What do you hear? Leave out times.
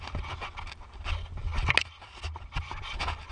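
Mountain bike ridden over a rough dirt and leaf-litter trail: the bike rattles and clatters irregularly while the tyres scrape over the ground, over a steady low rumble.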